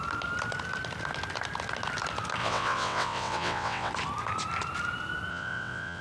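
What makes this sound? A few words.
siren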